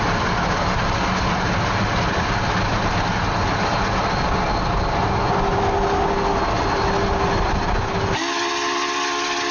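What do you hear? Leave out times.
Steady rushing noise of a car driving alongside Union Pacific 844, a 4-8-4 steam locomotive, on the move.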